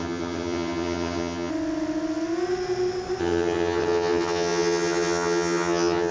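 A QAV 250 racing quadcopter's DYS 2300kv brushless motors and propellers whining in flight, heard on board. The pitch holds steady, rises about two seconds in as the throttle goes up, and stays high.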